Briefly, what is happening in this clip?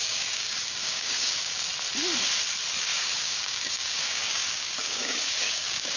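Onions and green chillies sizzling in hot oil in a black wok, with a slotted metal spatula scraping and clinking against the pan as they are stirred.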